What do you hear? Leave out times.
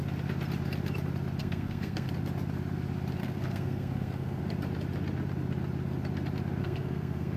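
Ride-on miniature railroad train rolling steadily along its track: a constant low drone with light clatter from the wheels on the rails.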